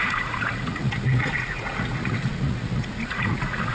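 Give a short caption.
Kayak paddle strokes.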